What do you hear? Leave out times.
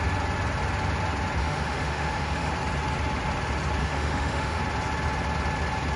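Vacuum truck running steadily with a constant whine while its Vactor Guzzler debris tank is raised on the hydraulic hoist.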